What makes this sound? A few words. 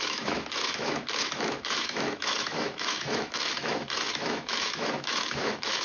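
food chopper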